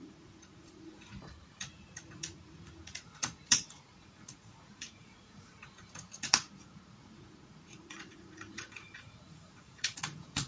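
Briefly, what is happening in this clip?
Plastic Lego bricks clicking and tapping as they are handled and pressed together: faint scattered clicks.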